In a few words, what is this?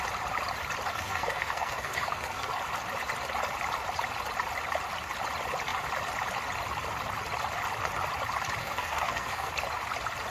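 creek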